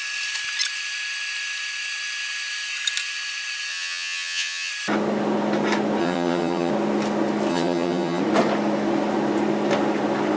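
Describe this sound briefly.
Hot wort draining and dripping from the lifted Grainfather grain basket through the grain bed into the kettle below, a steady trickling and splashing over a steady hum, with occasional light clinks.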